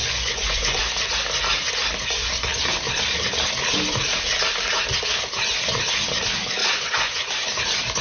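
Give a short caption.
Wire balloon whisk beating egg yolks, flour and cocoa into a chiffon cake batter in a bowl: a fast, steady swishing and scraping of the wires.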